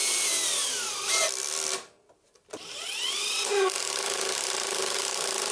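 Panasonic EZ1PD1 cordless impact driver, driving through its right-angle attachment, running a screw into an overhead wooden batten in two runs with a short stop about two seconds in. In the first run the motor's pitch falls as the screw takes load. The second run rises in pitch, then holds steady with a fast even rattle.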